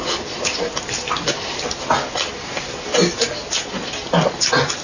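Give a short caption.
Close-miked eating.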